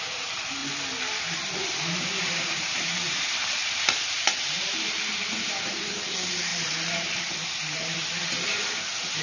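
Chicken pieces sizzling as they fry in hot oil in a kadhai, with ginger-garlic paste and turmeric, while being stirred. Two sharp knocks come about halfway through.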